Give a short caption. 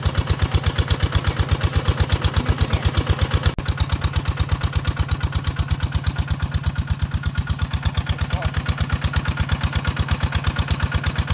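A small engine running steadily with an even, rapid thudding beat.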